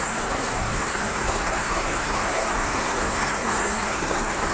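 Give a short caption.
Rainwater running steadily along an open stone drainage gutter: a continuous rush of flowing water, with rain falling.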